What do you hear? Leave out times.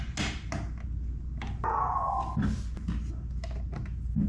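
Screwdriver clicking and scraping as the screws of a plastic outlet wall-plate mounting plate are driven into the receptacle.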